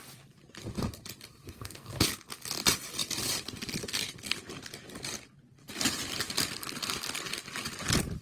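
Gift wrapping paper being ripped and crumpled off a boxed present, in irregular spells of tearing and rustling with sharp crackles, pausing briefly around the middle and again near the end.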